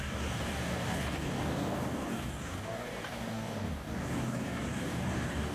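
Toyota LandCruiser's engine revving under load, held high with a brief dip about three and a half seconds in, as it pulls a bogged vehicle on a recovery strap with the clutch slipping.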